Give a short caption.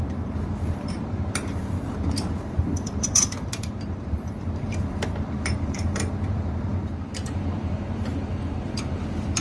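Small metallic clicks and clinks of tools and metal parts as the cooling water pump is fitted back onto a lifeboat engine, over a steady low machinery hum.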